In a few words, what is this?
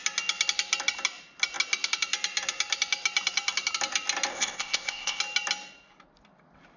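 winch ratchet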